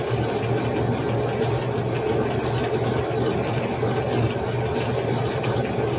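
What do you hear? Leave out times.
Steady low hum of a motor or appliance running in the room, even throughout.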